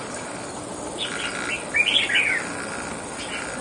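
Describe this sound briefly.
Red-whiskered bulbuls giving short, faint chirping calls.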